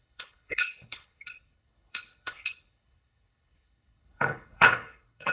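Kitchen clinks: a glass mixing bowl, utensils and seasoning containers tapping and knocking together, a run of sharp bright clinks over the first three seconds, then, after a short pause, three louder, duller knocks near the end.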